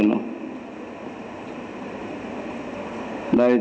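A man's amplified speech breaks off just after the start, leaving about three seconds of steady room noise with no clear pitch before the speech resumes near the end.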